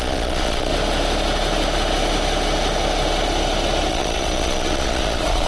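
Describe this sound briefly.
Heavy diesel truck engine running steadily with a deep, constant hum while a stuck dump truck is winched out of the mud.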